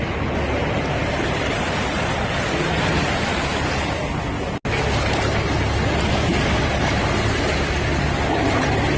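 Small sea waves lapping and washing onto a sandy beach, a steady rush of surf. The sound cuts out for an instant about four and a half seconds in.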